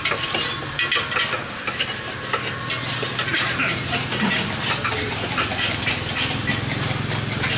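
An engine running steadily at idle, its hum growing stronger about halfway through, with scattered clinks of metal cookware and utensils.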